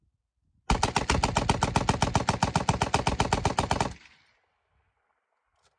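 Vickers belt-fed machine gun firing one sustained burst of about three seconds, a fast even stream of shots, roughly nine or ten a second, that starts about half a second in and stops abruptly.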